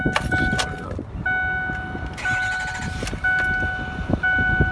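Ford F350 dashboard warning chime repeating about once a second, plausibly for the open driver's door, over a low rumble and knocks.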